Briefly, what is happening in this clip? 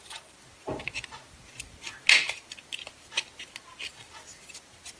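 A thin screwdriver prying at the plastic housing of a Daewoo Nexia headlight and turn-signal stalk switch to lift its cover.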